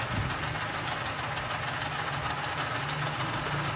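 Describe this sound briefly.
Horizontal milling machine running, its gear cutter cutting teeth into a gunmetal worm wheel: a steady machine drone with a fast, even chatter from the cut.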